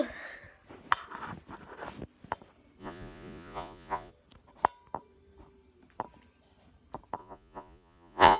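Metal bunk bed frame knocking and clinking as someone climbs up to the top bunk, with scattered sharp clicks and a loud ringing clank near the end.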